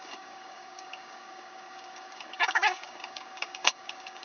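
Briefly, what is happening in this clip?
A 1.5-inch cabinet screw being driven by hand into a pine board with a Leatherman Skeletool CX and a T15 Torx bit, without a pilot hole: scattered small clicks and creaks as the screw turns into the wood.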